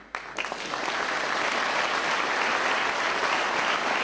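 Audience applauding: a few scattered claps at the start build within about half a second into dense, steady applause.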